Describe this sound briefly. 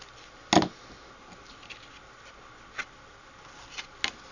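Cardstock and a liquid glue bottle handled on a tabletop: a few short taps and knocks.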